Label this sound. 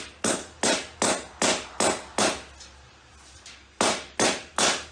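hammer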